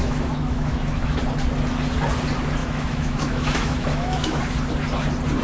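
An engine running steadily, a constant low drone with a steady hum.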